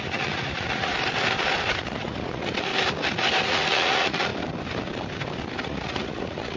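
Mountainboard's air-filled tyres rolling fast on asphalt, with wind rushing over the microphone: a steady, loud rushing noise with a faint hum that comes and goes.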